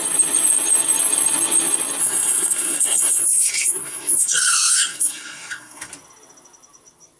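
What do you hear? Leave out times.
Serdi 100 machine spindle driving a drill bit through an intake valve guide bore in a cast-iron Mopar 318 cylinder head, a steady cutting noise broken by repeated high squeals.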